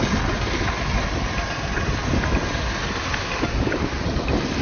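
Wind rushing over the microphone together with the road and engine noise of a car driving along, a steady rumbling noise.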